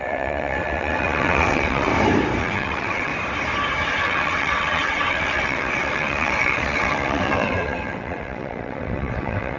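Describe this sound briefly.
Passenger train passing on the main line.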